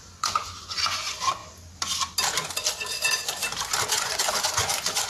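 A few light taps and scrapes of a spoon as yogurt is spooned from its cup into the bowl. Then, a little over two seconds in, a hand wire whisk starts beating batter in a glass bowl: quick, steady clicking of the wires against the glass.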